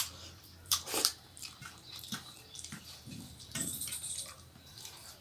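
Eating by hand: a few sharp lip smacks with soft chewing and the squish of rice and curry being mixed with the fingers.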